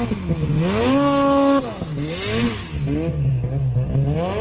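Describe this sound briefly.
Snowmobile engine revved up and down again and again in quick bursts while its track churns through deep powder snow. The revs hold steady for a couple of stretches.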